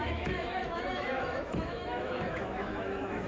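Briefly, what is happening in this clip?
Butcher's cleaver striking through fish onto a wooden log chopping block.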